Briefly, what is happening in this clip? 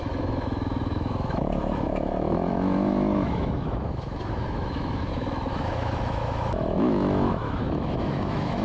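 Motocross dirt bike engine being ridden hard, revving up and dropping back again and again as the throttle is worked.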